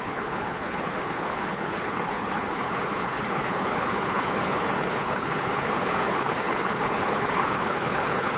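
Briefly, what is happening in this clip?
Kia Magentis GD's 2.0-litre four-cylinder engine, without a catalytic converter, under hard acceleration, heard inside the cabin.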